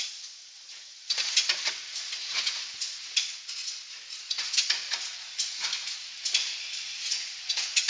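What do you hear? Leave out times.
Labeling and packing line machinery for plastic cream jars running.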